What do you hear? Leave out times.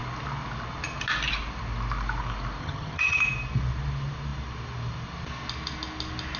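A metal spoon clinking against a ceramic cup: a few sharp taps.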